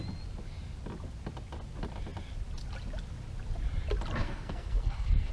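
Canoe being paddled and pushed through shallow, snag-filled river water: scattered knocks and scrapes of paddle and gear against the hull over a low rumble picked up through the canoe-mounted camera, getting louder near the end.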